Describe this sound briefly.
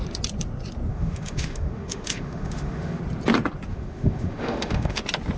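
Clinks and rattles of sailboat rigging hardware, metal shackles and a wire stay, being handled at the bow fitting. The clicks are scattered and irregular.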